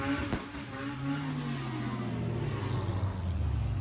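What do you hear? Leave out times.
Car engine revving hard.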